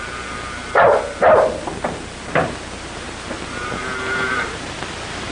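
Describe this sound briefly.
A dog barking.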